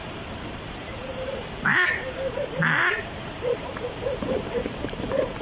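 Wild duck giving two loud, harsh quacks about a second apart.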